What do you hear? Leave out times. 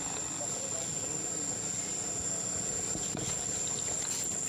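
Insects in the forest making a steady, high-pitched drone.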